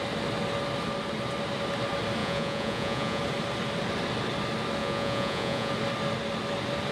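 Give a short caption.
Cabin noise of an Embraer 170 airliner on final approach with flaps extended: a steady rush of airflow and the hum of its GE CF34 turbofan engines, with a few steady whining tones held throughout.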